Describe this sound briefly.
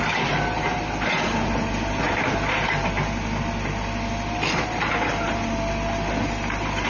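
Mini crawler excavator running, its engine and hydraulics droning steadily with a whine that wavers in pitch as the boom and bucket move. Sharp clanks and knocks come over it at irregular intervals as the steel bucket scrapes and breaks up stones and packed earth from the road surface.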